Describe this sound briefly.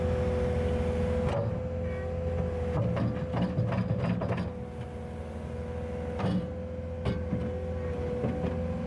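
Caterpillar 272D2 skid steer's diesel engine running steadily under load, with a held hydraulic whine, while it drives and works its bucket.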